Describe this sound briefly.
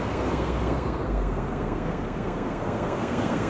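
Small waves breaking and washing up a sandy shore, a steady surf hiss.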